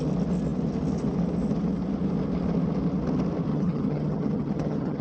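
Steady rumble of a Skyline luge cart's wheels rolling down the track.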